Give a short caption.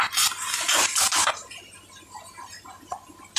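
Thin plastic drinking-water cups being handled and squeezed.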